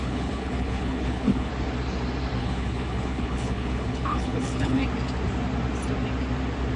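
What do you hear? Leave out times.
Knife blades knocking against a glass tabletop while raw chicken is cut up.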